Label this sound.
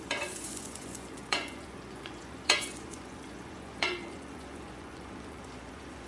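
tongs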